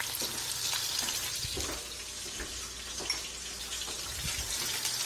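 Beef roast searing in an oiled frying pan, with a steady sizzle and a few small clicks and knocks from handling.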